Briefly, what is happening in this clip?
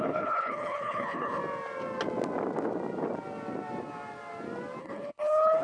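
Federal Signal 2T22 outdoor warning siren sounding a two-tone chord in attack mode.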